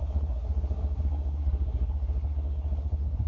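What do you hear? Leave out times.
Land Rover Discovery 2 driving slowly on beach sand.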